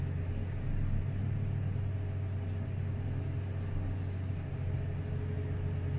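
Komatsu PC3000 mining excavator's engine and hydraulics running, heard from inside the cab as a steady low drone with a faint steady whine above it.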